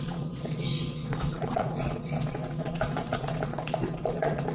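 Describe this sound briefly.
A hand squishing and stirring thin flour batter in a glass bowl, a run of wet, irregular squelches with a few sharp clicks against the glass.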